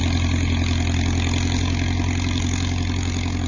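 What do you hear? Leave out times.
International Harvester T-9 crawler's engine running steadily as the machine pulls a snow road drag.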